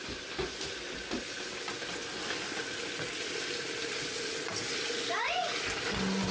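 Chicken and shiitake mushroom pieces sizzling in olive oil in a stainless steel frying pan. A spatula scrapes along the pan and knocks against it several times as the pieces are stirred.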